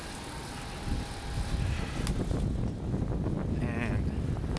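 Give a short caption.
Low, steady rumbling wind noise buffeting the microphone of a camera carried on a moving bicycle, with a few faint clicks.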